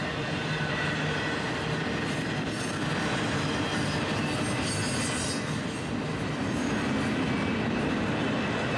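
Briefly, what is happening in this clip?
Double-stack intermodal container well cars of a freight train rolling past: a steady, loud rumble and clatter of steel wheels on rail.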